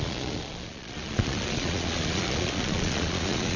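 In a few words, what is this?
wind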